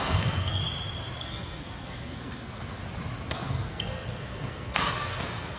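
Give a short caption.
Badminton rally: rackets strike the shuttlecock with sharp cracks.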